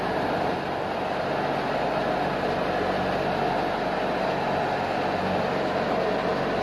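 Mughal Naeem wheat thresher running at working speed: a loud, steady mechanical noise.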